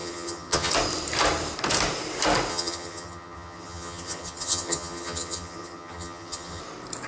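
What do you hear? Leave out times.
Key being worked in the cylinder of a DOREX heavy-duty Grade 1 classroom knob lock: irregular metallic clicks of the key and lock mechanism in clusters, with the keys on the ring jangling.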